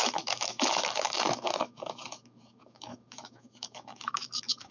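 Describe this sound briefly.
Paper trading card pack wrapper being torn open and crinkled in the hands.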